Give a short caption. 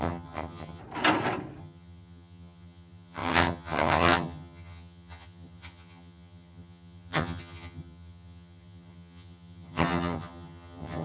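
Metal Loadall loading ramp being folded up and slid into a pickup truck bed: several bouts of metal clanking, rattling and scraping with short pauses between them.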